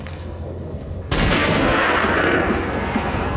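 War-film battle sound: a low rumble, then a sudden loud burst of gunfire and explosion noise about a second in that keeps going.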